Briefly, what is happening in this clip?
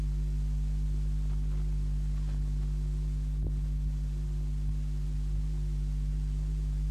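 Steady low electrical hum with several higher overtones, unchanging in pitch and level.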